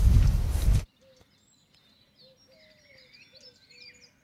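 Wind rumbling on the microphone outdoors, cutting off abruptly about a second in. Then faint songbirds chirping and trilling, with short high calls scattered through the rest.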